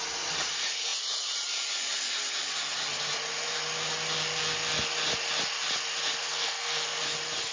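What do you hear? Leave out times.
Abrasive power tool grinding or sanding against the workpiece.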